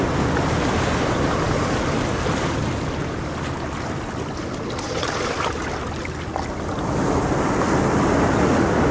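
Steady rush of wind buffeting the microphone over open water, with a scatter of small wet splashes in the middle as a net of live fish is tipped over the side into the water.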